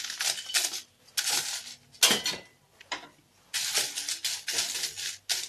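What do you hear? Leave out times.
Dried red chillies tipped into a hot metal kadai and stirred with a wooden spatula, rustling and scraping against the pan in short spells.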